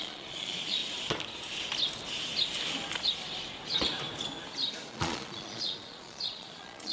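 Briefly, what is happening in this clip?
BMX bikes ridden on a concrete and tile plaza. A few sharp knocks as tyres and pegs hit the ledges and ground, over steady outdoor hiss.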